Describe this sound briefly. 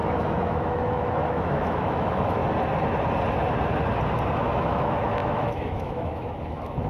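Leyland Titan PD2 double-decker's diesel engine running under way, heard on board, with a steady rumble and road noise.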